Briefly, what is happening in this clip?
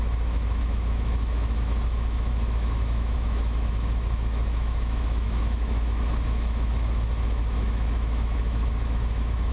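Piper PA-28-140 Cherokee's four-cylinder Lycoming O-320 engine and propeller running at a steady drone, heard from inside the cabin in flight.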